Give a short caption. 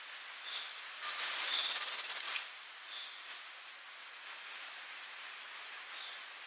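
Forest ambience over a steady hiss.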